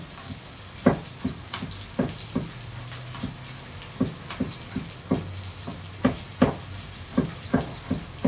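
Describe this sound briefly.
Knife slicing garlic on a cutting board.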